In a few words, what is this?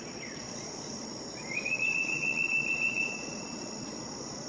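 insects and bird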